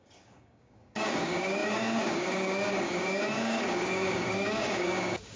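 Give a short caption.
Electric mixer grinder running with a steel jar, grinding a wet red masala.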